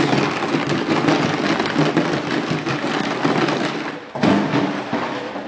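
Plastic rattle jug shaken hard, giving a dense, continuous rattling clatter with a short break a little after four seconds in. It is being used as a noise test of a puppy's nerve.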